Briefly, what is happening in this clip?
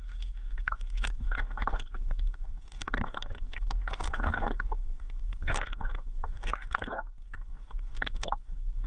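Lake water splashing and gurgling irregularly around an action camera held at and just under the surface, over a steady low rumble of wind.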